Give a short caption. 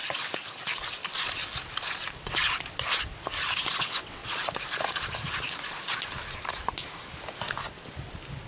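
Raw beef strips being mixed by hand with spices and oil in a stainless steel bowl for jerky: a run of irregular wet squishing and rubbing, with many short sharp clicks against the metal.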